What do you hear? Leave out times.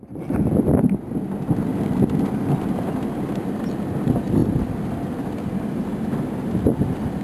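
A creek flowing with a steady soft rush.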